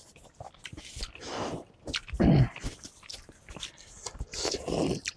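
Close-miked chewing of steamed momos: many small wet mouth clicks and smacks, with a few softer swells between them.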